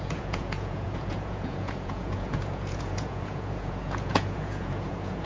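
Light, irregular tapping and clicking of an ink sponge dabbed onto a paper art-journal page, with one louder tap about four seconds in, over a low steady hum.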